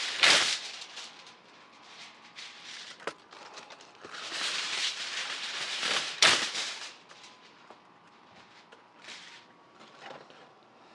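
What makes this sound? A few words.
aluminium foil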